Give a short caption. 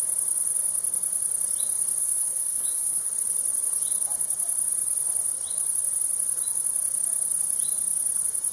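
Crickets chirring.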